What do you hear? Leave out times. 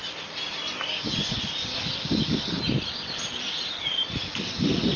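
Songbirds chirping and calling over and over.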